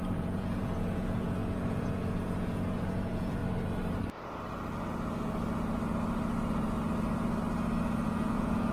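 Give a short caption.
Diesel farm tractor engine running steadily under load while pulling a seed drill, a constant low drone.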